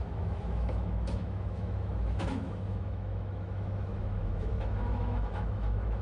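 Steady low hum, with a few short clicks, the loudest about two and a half seconds in.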